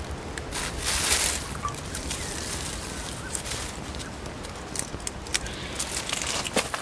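Dry leaf litter rustling and crackling under a person's hands as leaves are gathered and spread, with a louder rustle about a second in and scattered small crackles after.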